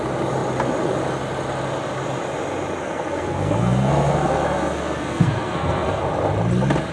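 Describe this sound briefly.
Volvo L70G wheel loader's diesel engine working through a loading cycle, revving up and down again and again as it lifts, backs away and drives back to the truck.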